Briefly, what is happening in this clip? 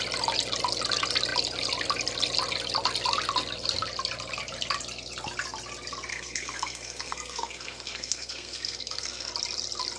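Water steadily trickling and splashing in a goldfish tub pond, a continuous run of many small drips and bubbling at the surface.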